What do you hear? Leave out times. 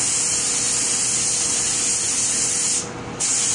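Compressed-air paint spray gun hissing steadily as it sprays paint onto wicker furniture.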